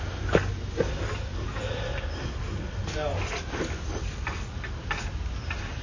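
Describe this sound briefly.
Irregular clicks and knocks over a low steady hum, with faint voices in the background.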